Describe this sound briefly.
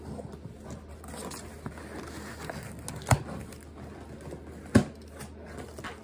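Cardboard box being torn open and pulled apart by hand.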